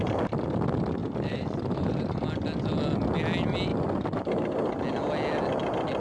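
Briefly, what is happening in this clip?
Loud wind buffeting the microphone on the deck of a moving motor boat, with the boat's engine running underneath. Brief voices are heard a few times.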